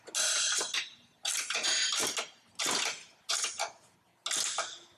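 A 9/16-inch wrench tightening a 3/8-inch stainless steel bolt and nut on a steel bumper mount, making about six short bursts of metallic clicking with brief pauses between strokes.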